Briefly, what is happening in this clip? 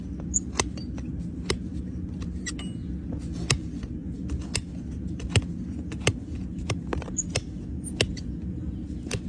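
A farrier's metal hand tools clicking and snipping at the nails of a freshly nailed horseshoe on the hoof: sharp, irregular clicks.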